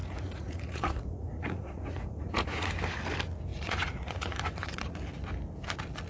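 Ration food packets crinkling and rustling as they are handled, with a few sharp clicks and crackles scattered through.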